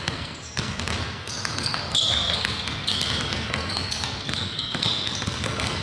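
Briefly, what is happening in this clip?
Basketballs bouncing on a gym floor, many sharp bounces in no steady rhythm, mixed with short high squeaks of sneakers on the court.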